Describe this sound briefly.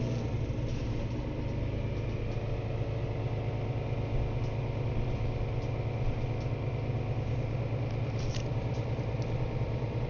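Mercedes-Benz Citaro C2 city bus heard from inside the passenger saloon while driving: steady low diesel drone with road noise.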